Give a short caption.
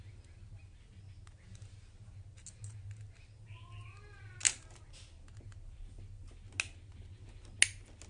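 Small hand-tool work on a plastic doorbell switch: a screwdriver, plastic parts and wires click and tap sharply a few times, with rustling as the wires are handled.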